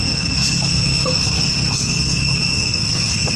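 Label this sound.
insects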